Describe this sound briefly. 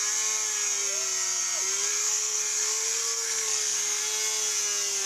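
Yamaha R1 and Kawasaki Ninja sport bike engines held at high revs in a burnout, the note holding steady with small dips, over a strong steady hiss from the spinning rear tyres.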